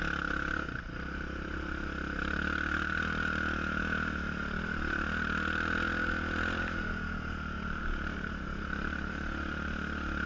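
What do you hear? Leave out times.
Sport ATV engine running under way, the sound swelling several times as the throttle is opened and easing off between.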